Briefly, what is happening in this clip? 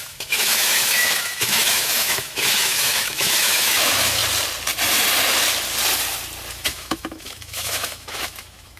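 Dry leaves and twigs rustling and crackling in repeated irregular bursts as they are handled and pulled out by hand.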